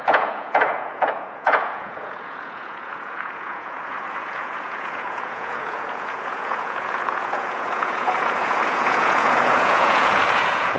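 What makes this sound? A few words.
footsteps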